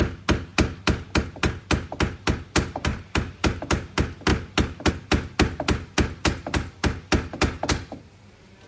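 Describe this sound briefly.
Hammer driving nails into a window frame.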